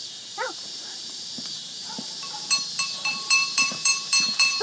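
A metal bell struck over and over, about four strikes a second, each stroke ringing on, starting a little past halfway. Brief vocal sounds come in near the end.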